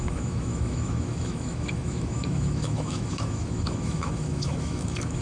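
A person chewing a mouthful of chicken, with irregular small mouth clicks, over a steady low rumble.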